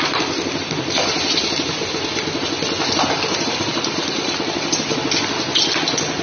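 Paneer-potato balls deep-frying in hot oil in a steel pan: the sizzling starts suddenly as the first ball goes in and carries on as a steady hiss with scattered sharp pops and crackles.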